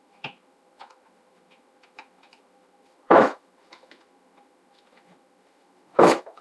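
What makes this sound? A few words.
chainsaw starter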